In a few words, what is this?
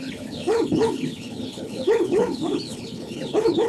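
chicken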